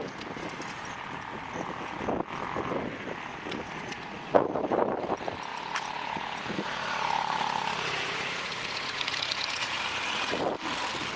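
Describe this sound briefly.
Wind buffeting the microphone and handling clatter from a camera held while riding a bicycle, with irregular knocks and rattles.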